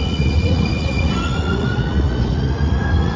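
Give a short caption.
San Diego Trolley light rail train: high-pitched wheel squeal as it rounds a curve into the station, over a low rumble of rolling wheels.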